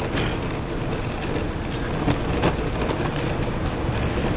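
Steady low rumble of city street traffic, with wind buffeting the microphone.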